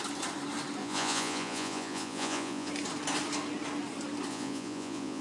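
Excavator and skid-steer loader engines running in a steady drone, with scattered clanks and crunches of metal and rubble debris being worked.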